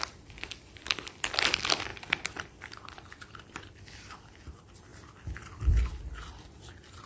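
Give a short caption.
A small dog crunching and chewing dry food, with the paper wrapper it is eating from crinkling.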